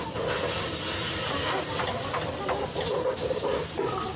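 A steady hiss with scattered sharp knocks, the loudest about four seconds in.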